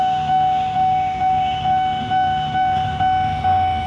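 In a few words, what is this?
crossing bell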